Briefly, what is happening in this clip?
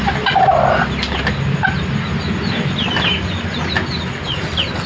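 Serama bantam chickens clucking now and then in short, scattered calls over a steady low hum.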